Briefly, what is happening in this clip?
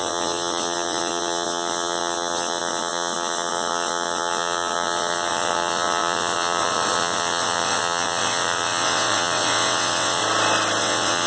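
Wood-Mizer portable band sawmill running steadily.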